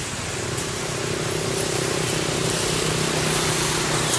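A motor vehicle's engine hum, growing louder over the first two or three seconds, then holding steady.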